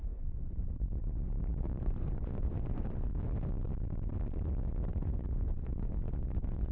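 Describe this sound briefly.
Heavy wind buffeting the microphone of a camera flying on a paraglider: a dense, loud rush that stays at the limit of the recording level throughout.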